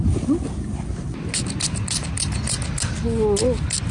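Rapid, evenly spaced clicking, about six clicks a second, starting about a third of the way in, over a low steady rumble, with a short voiced 'ooh' near the end.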